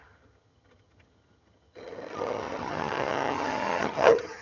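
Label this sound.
rotary tool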